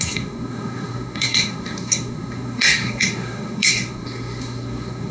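A scattered run of sharp clicks and clacks from a hand tool being handled: ratcheting PVC pipe cutters whose pivot screw has just fallen out. The loudest click comes about three seconds in.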